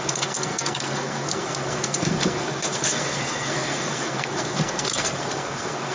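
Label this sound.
metal parts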